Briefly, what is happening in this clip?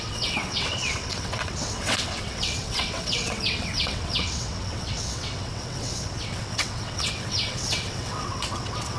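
Forest ambience: birds calling in runs of rapid high chips and short whistled notes over a steady high-pitched insect hum, with a few sharp clicks or knocks.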